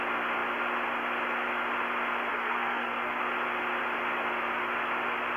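Steady hiss with a faint hum from an open radio communications loop, heard in a pause between transmissions.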